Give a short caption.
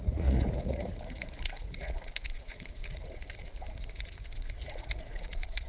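Muffled underwater water noise picked up through a submerged camera.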